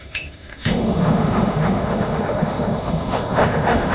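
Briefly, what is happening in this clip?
Handheld butane torch.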